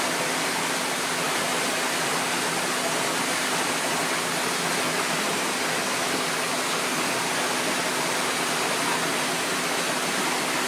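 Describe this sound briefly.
Steady rush of running water, even and unbroken, with a faint steady hum underneath.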